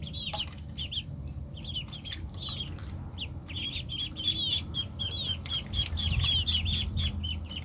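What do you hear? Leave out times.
Ducklings peeping.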